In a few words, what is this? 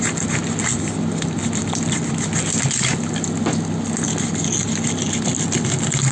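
knife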